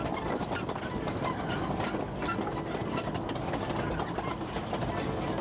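Loaded sugar cane wagons rolling slowly on a narrow-gauge cane railway: a steady rumble with scattered clicks and knocks from the wheels and couplings.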